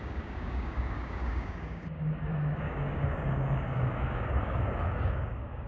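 Road traffic noise: a steady low rumble, with one vehicle's engine drone passing about one and a half seconds in and falling slightly in pitch as it goes by.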